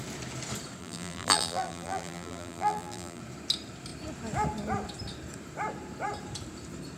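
A dog yipping repeatedly in short, sharp calls, often two in quick succession, with a few knocks among them.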